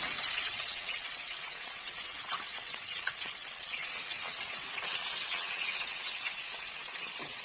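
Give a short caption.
Turmeric-coated fish steaks sizzling as they fry in hot oil in an aluminium kadai.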